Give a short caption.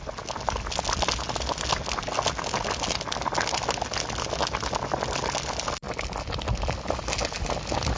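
Chicken pieces boiling hard in broth in a metal wok over a charcoal fire, with dense, crackly bubbling.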